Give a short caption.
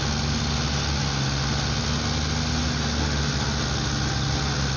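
Belarus tractors' diesel engines running hard under heavy load as they strain to pull a loaded trailer stuck in mud.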